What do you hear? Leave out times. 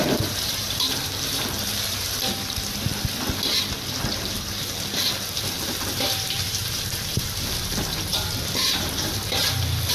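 Sliced shallots, garlic, chilies and dried anchovies sizzling in hot oil in a metal wok while a metal spatula stirs them, with frequent short clacks and scrapes of the spatula against the pan.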